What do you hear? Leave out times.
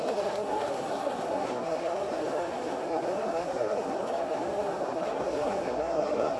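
Skateboard wheels rolling fast over rough street asphalt.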